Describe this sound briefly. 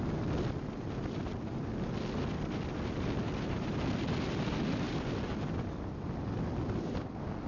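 Steady rush of wind buffeting the microphone of a camera mounted on a hang glider's wing in flight.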